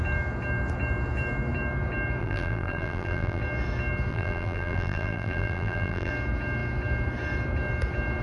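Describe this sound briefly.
Distant approaching train: a faint low rumble with a steady, thin high-pitched whine of a few tones held throughout.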